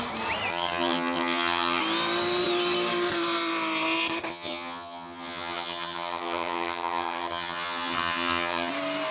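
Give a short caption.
Hillclimb race cars at full throttle, one pass after another, their engines revving up and dropping through gear changes, with tyre squeal.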